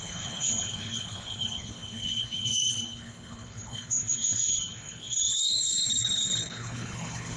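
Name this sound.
whistling squeals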